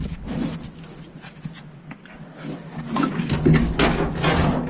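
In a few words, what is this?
power tool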